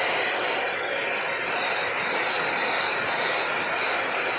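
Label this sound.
hair dryer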